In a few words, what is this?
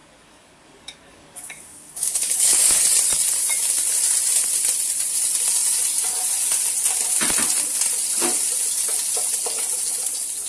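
frying food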